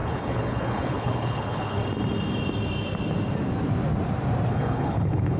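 Aerial fireworks display: a continuous low rumble of shell bursts mixed with crackling, the sharpest crackles coming about five seconds in.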